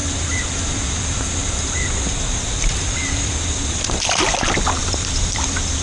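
A small fish released from the hand back into the pond, a brief splash a little over four seconds in, over a faint steady background.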